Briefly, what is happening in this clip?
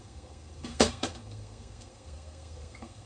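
Metal transmission parts knocking against a steel workbench as they are handled and set down: four separate knocks.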